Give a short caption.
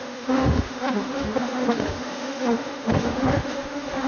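Honeybees buzzing around an opened hive, a dense steady hum that keeps swelling and fading as bees fly close past, from a defensive colony disturbed by the inspection. Frequent short knocks and scrapes come from the hive box and frames being handled.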